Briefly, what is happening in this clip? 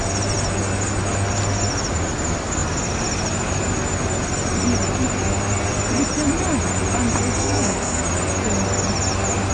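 Insects chirping in rapid, high-pitched pulsed trills that repeat in short bursts, over a low steady hum.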